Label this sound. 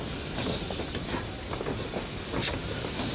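steam locomotive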